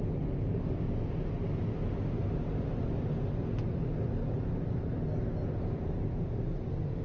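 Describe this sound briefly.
Heavy harvest machinery running steadily, a deep engine rumble.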